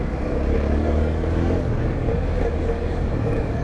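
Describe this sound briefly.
TVS Apache RTR 160 4V's single-cylinder engine running under way at low speed, with a bassy exhaust note.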